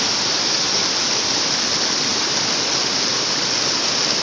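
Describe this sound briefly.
Inflowing water rushing steadily over rock ledges into a reservoir, churning into white water.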